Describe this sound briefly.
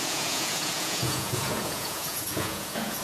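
Cup-filling machine running: a steady hiss with mechanical clatter, and a few heavier knocks.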